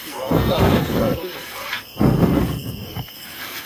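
Loud voices over a steady high chirring of night insects, likely crickets, running under the talk throughout.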